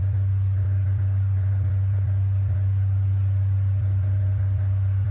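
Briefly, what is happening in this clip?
Steady, loud low hum that does not change.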